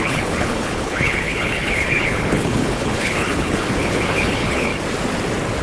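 Fixed-spool reel being wound in three spells as a hooked fish is played in, over a steady rush of wind on the microphone and surf.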